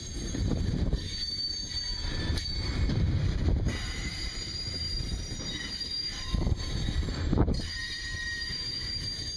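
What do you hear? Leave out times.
Freight cars rolling past at close range: a steady rumble of steel wheels on rail, occasional clanks, and thin, intermittent high-pitched wheel squeal.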